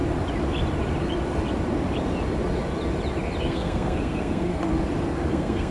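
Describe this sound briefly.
Steady low rumble of a Cargolux Boeing 747 freighter's jet engines as it rolls out along the runway after landing, easing slightly.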